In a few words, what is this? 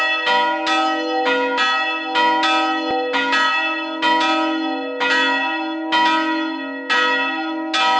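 church bell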